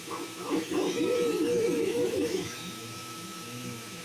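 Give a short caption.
FLSUN T1 Pro delta 3D printer running a print job: its stepper motors whine in short, repeated rising-and-falling pitch sweeps as the print head moves, over a thin steady high tone.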